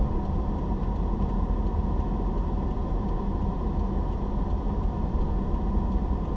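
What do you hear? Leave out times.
A car driving slowly, heard from inside the cabin: a steady low engine and road rumble, with scattered small clicks and rattles.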